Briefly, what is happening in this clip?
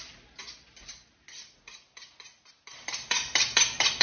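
Rhythmic clinking and scraping of a metal utensil against a dish, as in stirring or beating.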